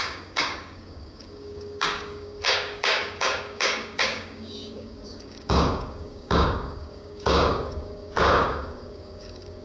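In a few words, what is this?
hammer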